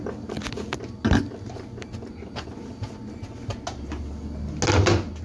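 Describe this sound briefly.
Metal spoon clicking, knocking and scraping in a bowl of instant noodles as chopped ingredients are tipped in off a cutting board and stirred, with a few louder knocks.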